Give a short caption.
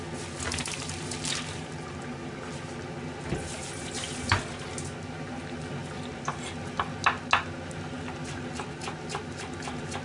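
Kitchen knife chopping shiso leaves on a wooden cutting board: scattered sharp taps of the blade on the wood over a steady background hiss.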